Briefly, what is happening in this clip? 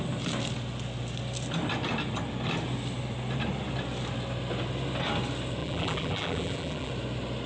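Hitachi hydraulic excavator's diesel engine running steadily under load, with repeated sharp cracks and knocks as the bucket breaks and pushes brush and small trees.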